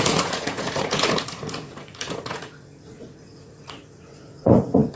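Rustling and quick light clicks from handling a packet of corn flour and scooping it with a spoon, then a pause and two short knocks near the end.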